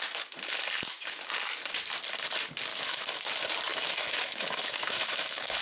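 Shiny plastic foil bag of a LEGO Avengers mystery pack crinkling as hands peel and pull it open, with a few sharper crackles.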